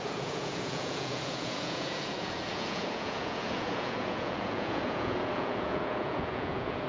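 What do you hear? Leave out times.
Boeing 747's four jet engines running on the runway.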